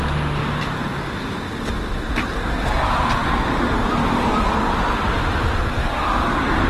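Outdoor traffic noise: a steady rumble of road traffic, heaviest in the low end, with no speech.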